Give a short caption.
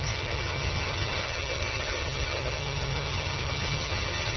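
Steady hiss of radio static from a KiwiSDR shortwave receiver's audio as it is tuned across the 26 MHz band, with a low hum that drops out and comes back a few times.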